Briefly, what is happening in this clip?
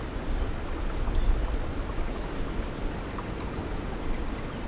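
Steady rushing outdoor background noise, with a few deep low rumbles.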